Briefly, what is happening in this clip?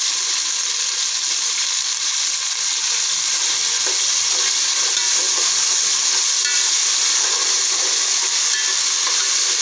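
Onions, whole spices and freshly added ginger-garlic paste frying in hot oil in an aluminium pot: a loud, steady sizzle, with a few faint clinks of a spoon stirring.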